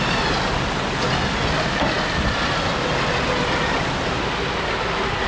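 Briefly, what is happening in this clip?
Nissan 4WD's engine running under load as the vehicle is winched up out of a snowy creek, over the rush of creek water.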